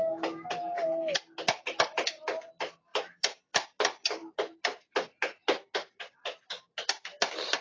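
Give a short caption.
Hammer striking a punch through a thin metal sheet laid on a wooden block, punching holes one after another.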